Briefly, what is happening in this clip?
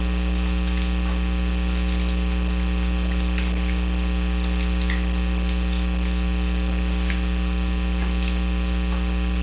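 Steady electrical mains hum with a ladder of evenly spaced overtones, the loudest thing throughout. Faint scattered clicks of chewing and a fork on a plate sit over it.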